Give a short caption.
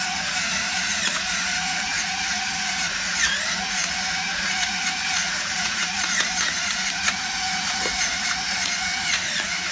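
Electric pepper grinder running steadily, a wavering motor whine over the grinding of peppercorns.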